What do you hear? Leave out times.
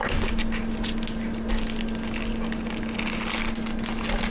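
Thin clear plastic film crinkling as it is pressed and worked over a watch dial, with a few small sharp clicks.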